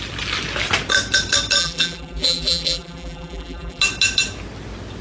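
Square drinking glasses clinking as they are unpacked and handled, in three quick runs of light clinks, each with a short glassy ring.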